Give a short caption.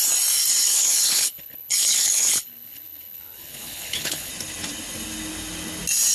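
Bench grinder wheel grinding the edge of a steel sickle blade: a loud, harsh hiss, broken by several sudden cuts and two quieter stretches.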